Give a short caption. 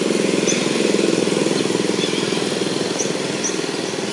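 Engine of a passing motor vehicle.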